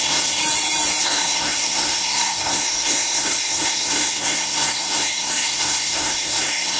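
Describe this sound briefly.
Handheld power multi-tool running with a steady whine as it scrapes bark off a white birch stick.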